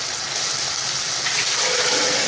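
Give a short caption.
Chicken pieces in a thick spiced masala sizzling in oil in a pan, a steady hiss; the meat has been cooking down and is nearly done, the stage before the gravy liquid goes in.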